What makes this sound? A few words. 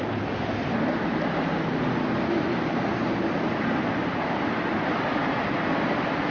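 traffic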